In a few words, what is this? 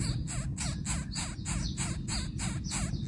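chirping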